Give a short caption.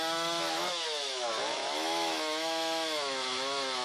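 Vintage Mondial 657 two-stroke chainsaw cutting through a log, its engine note sagging under load and climbing again over and over. The chain is worn out but still cuts.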